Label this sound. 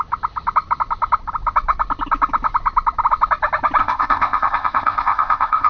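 animal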